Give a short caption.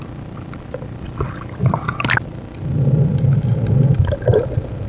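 Water sloshing and gurgling around a snorkelling diver at the surface.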